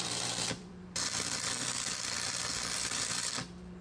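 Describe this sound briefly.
Arc welding with a stick electrode: the steady crackle and sizzle of the arc.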